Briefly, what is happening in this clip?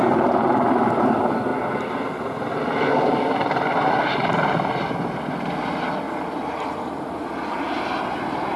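Airbus EC120B helicopter flying display passes, its rotor and single turboshaft engine running steadily.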